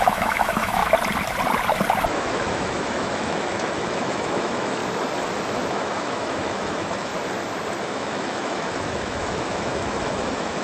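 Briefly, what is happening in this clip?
Water rushing and crackling past an underwater camera as it is lowered through the sea.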